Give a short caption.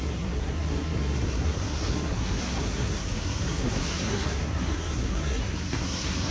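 Freight train cars, boxcars and covered hoppers, rolling past: steel wheels on the rails make a steady, heavy low rumble.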